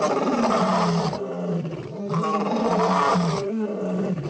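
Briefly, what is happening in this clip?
Several male lions roaring together at close range.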